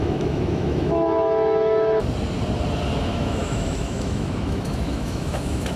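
A steady low rumble with a loud horn blast, a chord of several steady tones, sounding for about a second starting about a second in.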